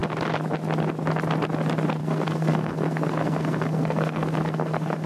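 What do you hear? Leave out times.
Motorboat under way at a steady speed: the boat motor's constant drone at one unchanging pitch, with wind buffeting the microphone.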